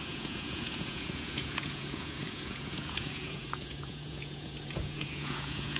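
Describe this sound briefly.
Halibut fillet and vegetable fries sizzling in hot cast-iron pans on a camp stove: a dense, steady frying hiss with small pops and crackles.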